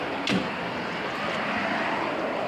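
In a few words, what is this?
traffic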